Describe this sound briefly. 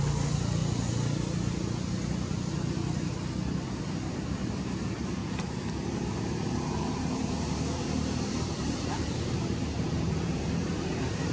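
A steady low mechanical rumble, like motor traffic.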